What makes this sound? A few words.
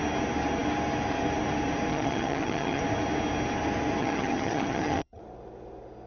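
machine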